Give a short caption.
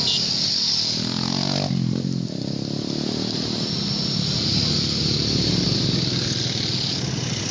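Road traffic running past on a busy street.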